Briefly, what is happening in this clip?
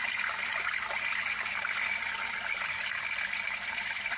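Water splashing and trickling steadily onto the surface of a 400-litre plastic koi tub.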